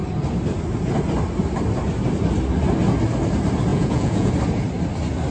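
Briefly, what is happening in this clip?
Osaka Metro Chuo Line 20 series electric train running past.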